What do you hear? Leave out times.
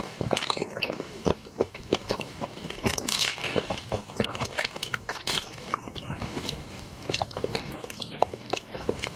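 Close-miked eating sounds: chewing, and the crackle of large prawns' shells being cracked and peeled apart by hand, a dense run of small clicks and crunches.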